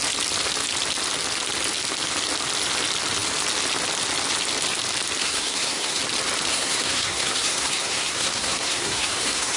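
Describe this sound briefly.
Steady rain falling on a wet paved street and sidewalk, an even hiss without a break.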